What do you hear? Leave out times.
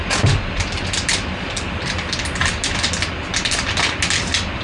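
Foil trading-card pack being opened by hand and the cards inside, some in rigid plastic holders, being handled: a dense run of irregular crinkling and clicking.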